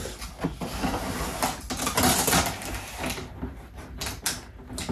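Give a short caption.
Hands prying open a factory-sealed cardboard box: irregular scraping and rustling of the cardboard flaps and sealing tape.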